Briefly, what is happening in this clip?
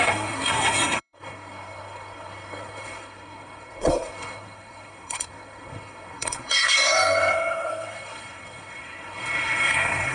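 Backhoe loader's diesel engine running steadily while it loads a lorry.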